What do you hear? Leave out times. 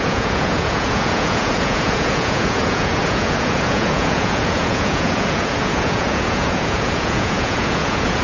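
Heavy ocean surf breaking over rocks: a loud, steady rush of churning white water with no distinct wave-by-wave surges.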